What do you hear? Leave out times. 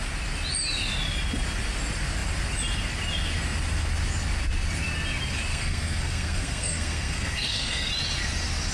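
Songbirds chirping and calling outdoors over a steady low rumble.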